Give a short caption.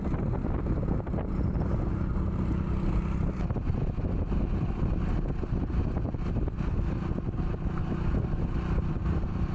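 Engine of a moving road vehicle running at a steady cruising speed, heard from on board: a continuous even drone with road noise.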